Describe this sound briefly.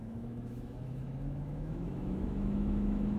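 2017 Ford F-250 Super Duty's 6.7-litre Power Stroke turbo-diesel V8 heard from inside the cab.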